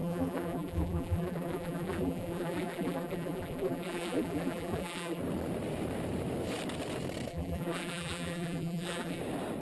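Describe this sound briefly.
Steady rush of freefall wind buffeting a skydiver's helmet-camera microphone.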